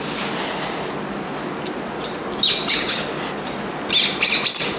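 Stainless steel sectional cleaning rod with a brass jag and patch being drawn through a rifle barrel. After a quiet start come a few short, high squeaky scrapes in the second half, the loudest near the end.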